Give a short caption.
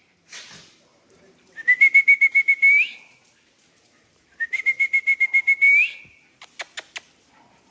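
A person whistling to call dogs in.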